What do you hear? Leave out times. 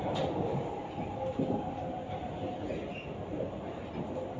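Metro train running, heard from inside the carriage.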